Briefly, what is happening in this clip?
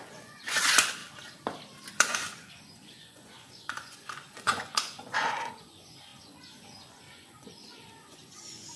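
Irregular clicks, knocks and rustles of hands handling the cut-off machine and its parts as it is readied for a test run after a carbon brush replacement. The motor is not yet running.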